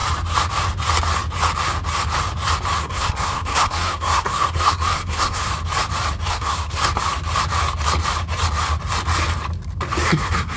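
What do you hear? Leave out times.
80-grit sandpaper on a hand sanding block scraping back and forth over hardened Bondo fiberglass filler on a truck's sheet-metal rocker panel patch, in rapid repeated strokes.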